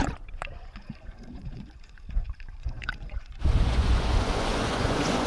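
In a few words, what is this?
sea waves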